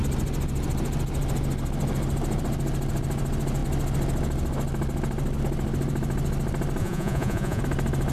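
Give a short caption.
Helicopter in flight, heard from on board: the rotor and engine make a loud, steady drone with a constant low hum.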